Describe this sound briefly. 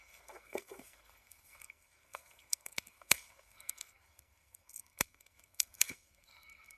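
Rustling and crunching through dry leaf litter, with several sharp cracks of dry sticks snapping.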